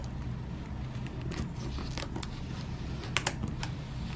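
Clear plastic blister packaging being worked open by hand: scattered light clicks and crackles of stiff plastic, with two sharper clicks about three and a half seconds in.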